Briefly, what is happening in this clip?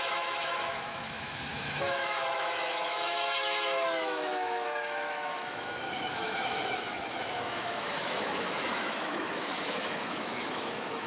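Freight train cars rolling past with steady wheel noise and clatter. After a cut, an approaching diesel locomotive's multi-chime air horn sounds long blasts.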